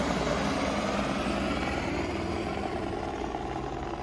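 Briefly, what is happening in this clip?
Helicopter flying close by.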